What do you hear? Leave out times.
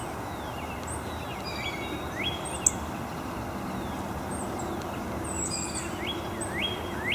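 Northern cardinal singing.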